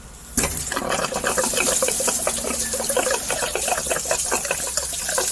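A knock about half a second in, then coolant trickling and splashing out of the engine in a dense, uneven patter as the thermostat housing is worked loose. The thermostat is stuck shut and has caused the engine to overheat.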